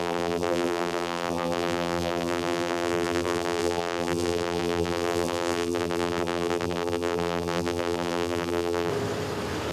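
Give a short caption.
Several dirt-track modified street race cars running hard around the oval, their engines wavering in pitch as they go through the turns.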